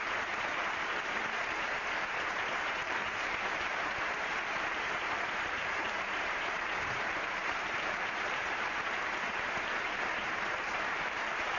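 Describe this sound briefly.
Theatre audience applauding steadily.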